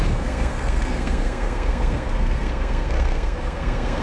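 Wind rushing over the microphone of a camera riding on a moving road bicycle: a loud, steady low rumble with no separate events.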